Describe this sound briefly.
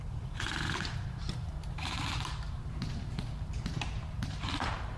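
Airsoft guns firing: several short bursts of rapid clicking automatic fire and scattered single shots.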